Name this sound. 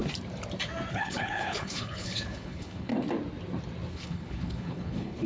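rooster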